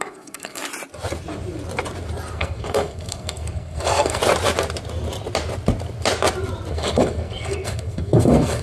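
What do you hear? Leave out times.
Hands working on a cassette player: scattered small clicks, taps and rustles of parts and tools being handled.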